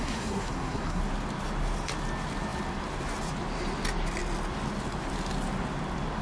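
Wooden popsicle stick pressing silicone sealant into a 3D-printed plastic mould: faint squishing and a few light clicks over a steady low hum.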